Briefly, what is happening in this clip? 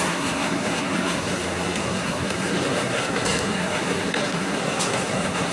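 Steady machine hum in a jewellery workshop.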